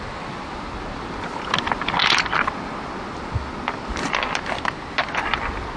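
Pieces of flint struck and scraped together by hand: a few sharp clicks, and one louder grating scrape about two seconds in.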